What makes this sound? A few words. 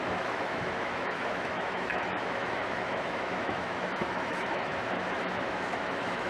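aquarium filter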